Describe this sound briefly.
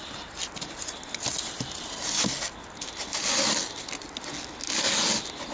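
Plastic packing tape being peeled and ripped off a cardboard parcel box, in a series of irregular short ripping and crinkling bursts, with cardboard scraping as the box is handled and opened.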